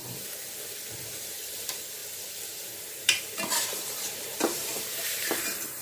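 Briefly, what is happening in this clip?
A bhatura deep-frying in hot oil in a stainless steel pan: a steady sizzle.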